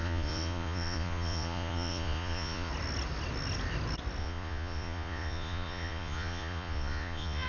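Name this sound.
crow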